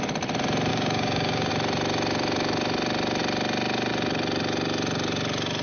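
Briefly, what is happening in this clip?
Handheld electric demolition hammer chiseling into a concrete slab, running loud and steady.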